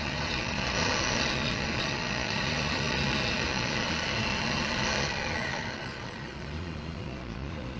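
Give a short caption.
Key duplicating machine running as a spare key is cut: the motor and cutter wheel hum steadily.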